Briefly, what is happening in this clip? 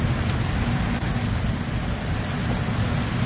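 Steady rain falling.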